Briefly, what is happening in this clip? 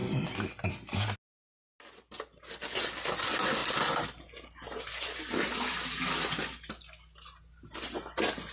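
Irregular scuffing, crunching and knocking of someone moving about on loose dirt and rubble and handling things.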